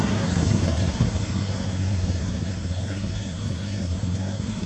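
A steady, low engine-like hum under a broad hiss, slightly louder about a second in and then easing off a little.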